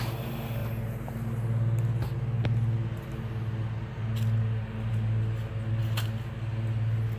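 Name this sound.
machine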